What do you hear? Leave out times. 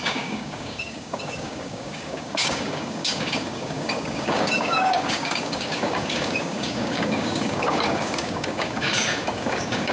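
Train of narrow-gauge wagons pushed by a Quarry Hunslet 0-4-0 steam tank engine rolling slowly past, wheels rumbling and clicking over the rail joints with irregular clanks from the wagons, growing louder as the train draws near.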